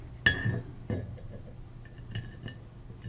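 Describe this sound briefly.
Small metal parts of a gramophone motor's governor clinking and clattering as they are handled with pliers inside the metal motor case.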